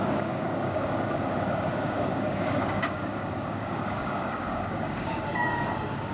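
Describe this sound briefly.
Mack semi truck's diesel engine running steadily as the truck pulls a loaded flatbed trailer slowly through a turn.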